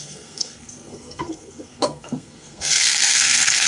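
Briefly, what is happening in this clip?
A few light clicks and taps of a steel spatula against the pan and plate over a quiet stretch.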